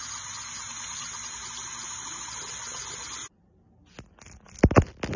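A steady rushing hiss that starts abruptly and cuts off suddenly a little under three and a half seconds in, followed after a short pause by a cluster of sharp knocks near the end.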